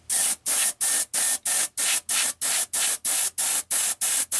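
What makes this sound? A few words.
airbrush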